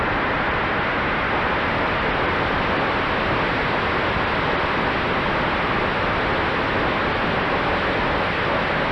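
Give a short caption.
Airflow rushing over a camera mounted on an E-flite 1.2 m F4U Corsair electric RC plane in flight, with the electric motor and four-blade propeller a faint steady tone under the wind.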